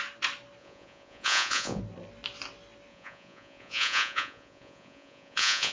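Toy plastic rifle shooting suction-cup darts, twice: a dart is scraped into the barrel, then comes a sharp pop of the spring-loaded shot. The first shot is about one and a half seconds in and the second near the end.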